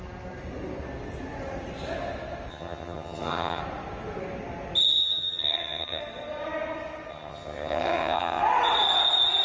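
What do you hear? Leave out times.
Voices shouting and calling out, echoing in a school gym.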